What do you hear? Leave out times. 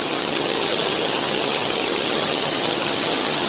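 Small waterfall cascading over a rock ledge into a pool: a steady rush of falling and splashing water that does not change.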